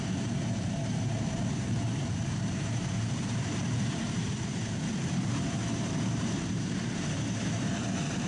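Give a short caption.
Four Allison T56 turboprop engines of a C-130H Hercules running as it taxis away: a steady deep propeller drone.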